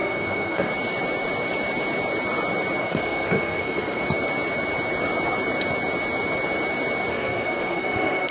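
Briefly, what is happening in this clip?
A steady high-pitched tone over a constant hiss.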